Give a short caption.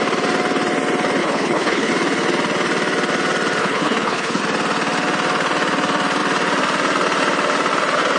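Single-cylinder water-cooled diesel engine of a walk-behind power tiller running steadily under load as it puddles a flooded paddy field, its engine due for new piston rings.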